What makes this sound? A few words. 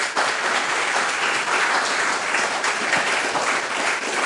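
audience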